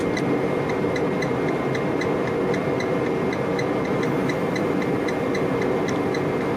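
Amplifier test bench running a 2-ohm power test: a steady hum with light ticking, about three to four ticks a second.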